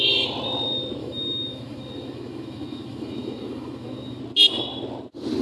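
Steady engine and road noise from a vehicle travelling along a highway, with a faint high beep repeating about twice a second. Near the end there is a sharp click, the sound drops out for a moment, then it returns with louder wind noise.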